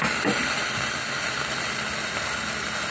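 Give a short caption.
Nitrated newspaper smouldering along its edge, making a faint, steady hiss.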